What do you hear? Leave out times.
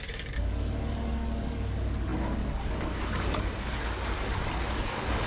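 A boat being loaded onto its trailer at a ramp.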